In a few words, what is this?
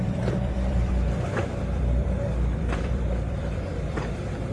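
outboard motor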